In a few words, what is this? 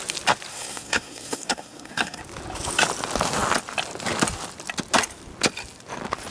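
ice chisel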